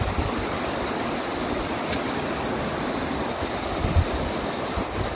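Steady rushing of a mountain stream, with a brief low buffet of wind on the microphone about three and a half seconds in.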